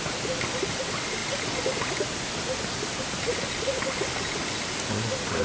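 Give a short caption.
Male greater sage-grouse displaying on a lek: many short, soft notes repeating irregularly.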